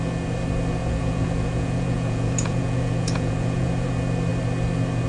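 Steady low electrical hum and room noise from the recording setup, broken by four short sharp clicks at the computer: one at the start, two close together near the middle and one near the end.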